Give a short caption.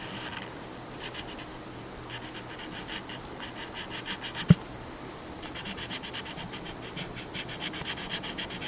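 Felt-tip marker scratching on paper in stretches of quick back-and-forth strokes as it fills in a drawing.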